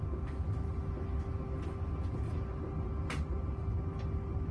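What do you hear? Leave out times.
Cabin of a Heathrow ULTra personal rapid transit pod riding along its guideway: a steady low rumble with a constant electric hum.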